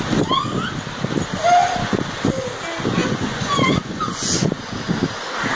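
A small child's short, high squeals and squeaky vocal sounds, several brief rising and falling cries spread through, over rustling and soft bumps of bedding being handled.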